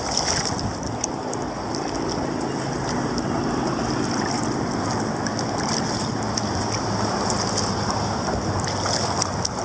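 Steady wash of wind on the microphone and water moving along a sea kayak's hull, with a low hum underneath.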